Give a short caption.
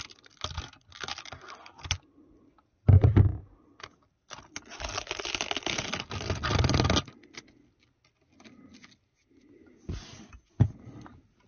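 Scraping, crinkling and clicking as bits of packing are picked and scraped off a die-cast model excavator's metal tracks.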